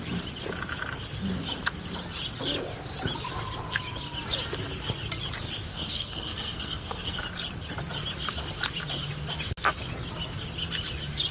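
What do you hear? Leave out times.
Small birds chirping steadily and busily, with a few sharp clinks of a metal spoon against a plate as a person eats.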